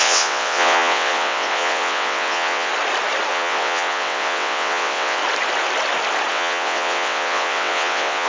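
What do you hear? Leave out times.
Creek water rushing steadily.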